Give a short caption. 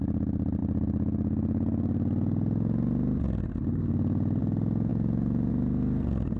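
Triumph Scrambler 1200 XC's parallel-twin engine under way: running at low revs.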